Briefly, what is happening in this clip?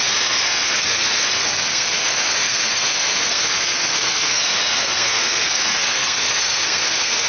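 Tiered waterfall spilling over rock ledges: a steady, hissy rush of falling water that does not change.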